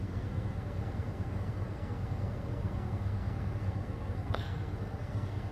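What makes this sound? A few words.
van engine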